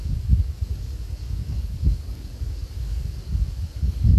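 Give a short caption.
Wind buffeting the microphone.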